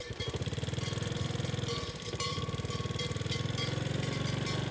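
Small motorcycle engine running at low speed close to the microphone, its level picking up just after the start and then holding steady.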